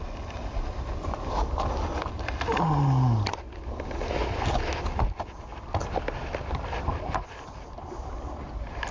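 A spinning reel being cranked and handled aboard a small wooden boat: scattered clicks and knocks over a steady low rumble. About two and a half seconds in, a short falling tone sounds.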